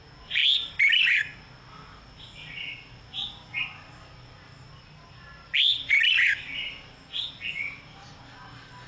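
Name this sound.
bulbul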